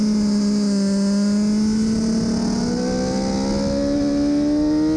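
Honda CBR1000RR-R Fireblade's inline-four engine heard from on board, pulling under acceleration. Its pitch holds for a moment and then rises steadily, over a constant rush of wind.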